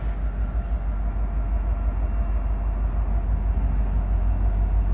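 Two EMD SD70M-2 diesel-electric locomotives of a slow-moving freight train, running with a steady low rumble and faint steady tones above it as the train creeps toward a signal.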